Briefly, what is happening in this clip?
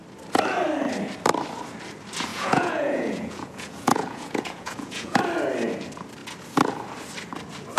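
Tennis rallies on clay.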